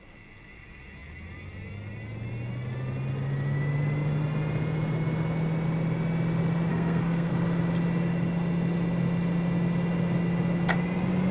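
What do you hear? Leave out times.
Newly installed roof vent fan switched on after a couple of clicks.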